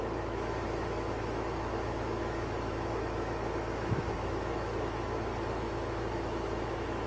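Steady droning background noise with a low hum, and a brief soft thump about four seconds in.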